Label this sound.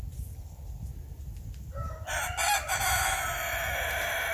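rooster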